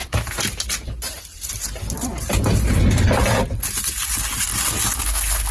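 Plastic bag and paper wrapping crinkling and rustling as hands unwrap a small lock part, with irregular crackles that are loudest about two and a half seconds in.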